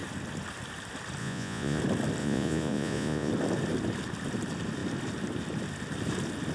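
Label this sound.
river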